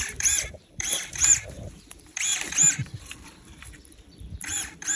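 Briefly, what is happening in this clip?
ZANON ZE-25 battery-powered pruning shears making five quick cuts through vine canes. Each cut is a pair of short motor whines, one as the blade snaps shut and one as it springs back open.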